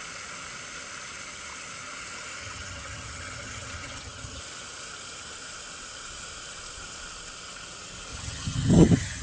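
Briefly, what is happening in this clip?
Homemade floating aerator fountain, driven by a salvaged hair-dryer fan motor, spraying water.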